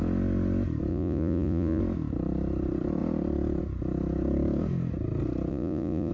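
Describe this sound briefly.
Dirt bike engine running hard up a trail, its note dipping and climbing back several times as the throttle is eased and reapplied.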